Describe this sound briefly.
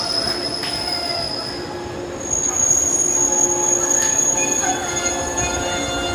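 JR 107 series six-car electric train pulling into the platform and braking to a stop.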